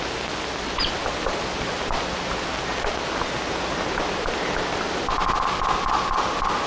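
Downy woodpecker pecking at a dead wooden stump. Single scattered taps come first, then a quicker, louder run of about ten knocks in the last two and a half seconds.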